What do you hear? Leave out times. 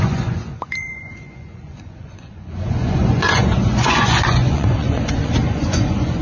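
Street traffic.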